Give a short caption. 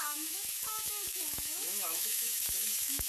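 Chunks of raw pork sizzling in a hot grill pan as they are laid in and turned with metal tongs, with scattered clicks of the tongs against the pan.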